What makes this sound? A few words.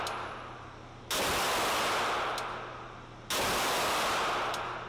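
pistol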